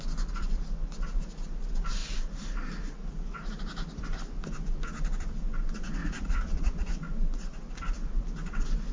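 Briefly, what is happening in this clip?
Prismacolor Premier coloured pencil scratching on the paper of a colouring book in many quick short strokes, faint and continuous.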